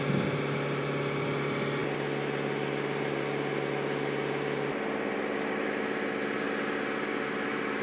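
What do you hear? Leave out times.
Boom lift's engine running steadily at one speed, with a few light knocks.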